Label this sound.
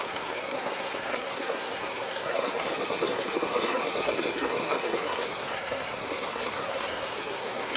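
scuba bubbles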